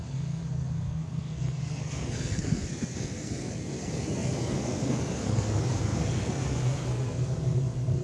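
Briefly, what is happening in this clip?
Ocean surf breaking and washing up the beach, with wind rushing on the microphone.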